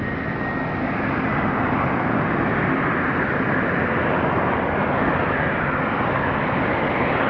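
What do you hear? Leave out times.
Airbus A350 jet airliner touching down.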